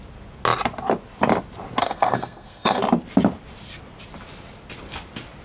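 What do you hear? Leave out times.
Hammer tapping a red-handled tool held against a Honda 125 SOHC engine, with metal tools clinking.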